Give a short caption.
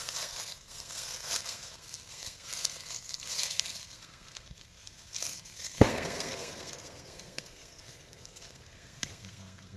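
Rustling and crunching of dry leaf litter and pine needles as someone moves in and handles mushrooms on the forest floor.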